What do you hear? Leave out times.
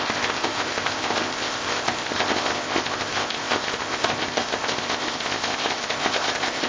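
Steady rain falling: an even hiss flecked with many small drop ticks.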